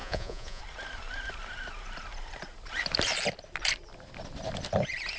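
Wind rumbling on the microphone and water noise from a kayak while a hooked fish is reeled in on a baitcasting reel. A few short, sharp sounds come about three and five seconds in.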